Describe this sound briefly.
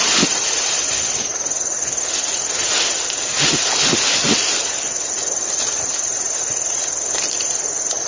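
Outdoor ambience.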